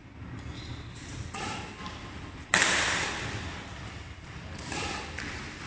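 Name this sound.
badminton racket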